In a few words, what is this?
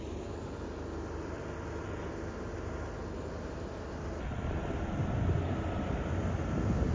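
construction machine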